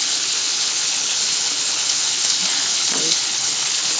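Marinated chicken sizzling on a hot electric grill plate as marinade is brushed over it: a steady hiss with scattered small crackles.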